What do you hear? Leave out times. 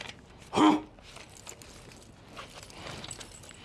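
Metal jangling and clinking from heavy chain jewellery and steel tableware, with small clicks and rustling.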